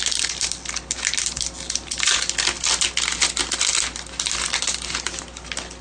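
A Pokémon TCG Shining Fates booster pack's foil wrapper crinkling as it is torn open and handled: a dense run of sharp crackles that dies away about five and a half seconds in.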